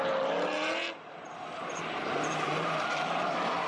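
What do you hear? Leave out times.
Drift cars' engines revving, rising and falling in pitch as they slide sideways through the corners in tandem, over tyre and track noise.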